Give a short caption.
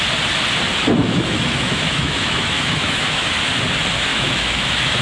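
Steady rushing noise of rain and of cars ploughing through a flooded street, their tyres throwing up waves of water, with wind buffeting the microphone.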